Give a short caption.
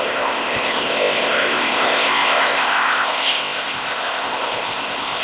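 Airbus A320 airliner's jet engines during its landing roll on the runway, the noise growing steadily louder as the plane draws nearer.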